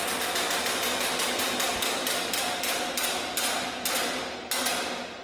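Big Ben's clockwork clattering: a rapid run of metallic clicks that slows down and fades away over the last couple of seconds.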